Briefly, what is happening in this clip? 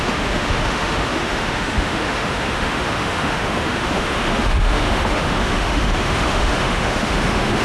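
Ocean surf washing up a sandy beach: a steady rush of breaking waves and shallow water over the sand, with wind now and then rumbling on the microphone.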